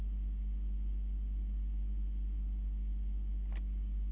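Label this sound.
engine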